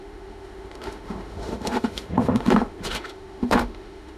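Cardboard box and plastic packaging rustling and scraping as hands rummage through it. There are a few sharper crinkles and knocks between about two and four seconds in.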